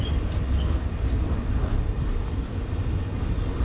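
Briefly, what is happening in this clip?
Freight train rolling on the rails: a steady deep rumble of wheels and wagons with scattered clicks and a few brief squeals.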